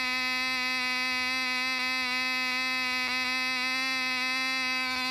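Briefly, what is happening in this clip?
Tiny glow-plug two-stroke engine of a Cox Fokker D-7 model plane running at full speed on a test run, a steady high-pitched buzz that holds its pitch.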